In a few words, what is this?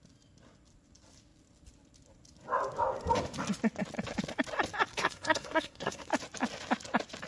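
dog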